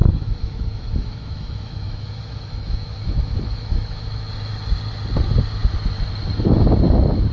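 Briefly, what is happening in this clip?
Wind buffeting an action camera's microphone in gusts.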